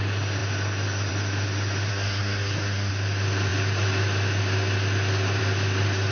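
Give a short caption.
Boxford lathe running steadily with a low motor hum while turning a small pin.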